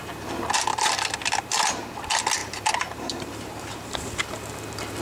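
Boots crunching and scuffing on dry pine needles and gravel: a quick run of sharp crunches and clicks for about two seconds, starting about half a second in, then a few faint ticks.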